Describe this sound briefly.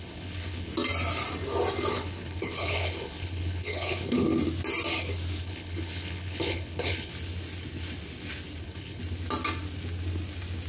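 A metal spatula scraping and knocking around a metal pan as okra and egg are stir-fried, with oil sizzling underneath.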